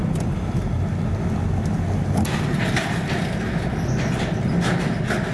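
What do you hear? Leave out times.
A car moving slowly, heard from inside the cabin: a steady low engine and road hum.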